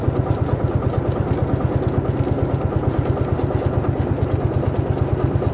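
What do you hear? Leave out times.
Lanz Bulldog D 3606 single-cylinder two-stroke hot-bulb tractor engine running steadily with a fast, even beat while it drives a cable winch hauling a log.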